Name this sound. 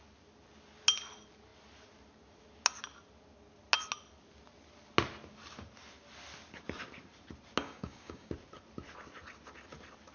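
knife chopping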